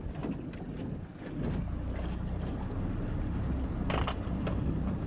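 Yamaha F25 four-stroke outboard running, its steady low drone coming up about one and a half seconds in as the jon boat gets under way, with wind on the microphone. A sharp clatter sounds a little past halfway.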